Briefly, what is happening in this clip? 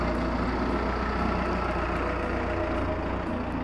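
Large Marine Travelift Mariner M2000 forklift engine running steadily as the machine drives loaded, with short warning beeps repeating.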